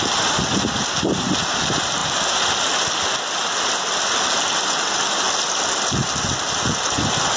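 Heavy rain falling steadily, a dense even hiss, with a few brief low thumps near the start and near the end.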